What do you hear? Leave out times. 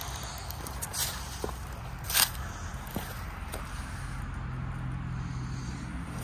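Footsteps crunching through dry, cut plant stalks and stubble, with irregular crackles and snaps of breaking dry stems.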